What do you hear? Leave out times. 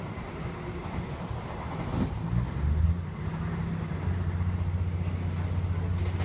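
Passenger train running, heard from inside a carriage: a steady low rumble of wheels on rails with a few sharp clicks.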